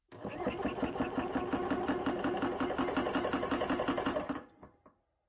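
AEA 480 bar (7000 PSI) oil-free PCP air compressor starting up and running with a rapid, even pumping rhythm, then stopping suddenly after about four seconds when switched off.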